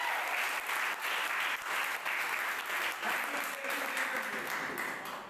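Audience applauding, dense clapping that thins and fades out near the end.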